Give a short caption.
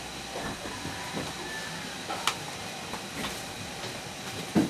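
A steady low rumble of background noise with scattered light knocks and taps.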